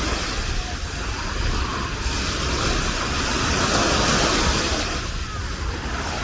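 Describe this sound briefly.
Small waves breaking and washing up a sandy shore.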